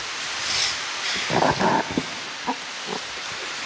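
Irregular rustling and bumping handling noise near a microphone, with a few louder rough bursts about a second and a half to two seconds in, as a book is picked up and carried along the altar.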